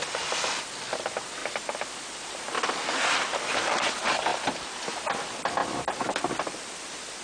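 Handling and movement noise inside a car cabin: scattered clicks and rustling, a brief hiss about two and a half seconds in, then a cluster of sharper clicks before it settles.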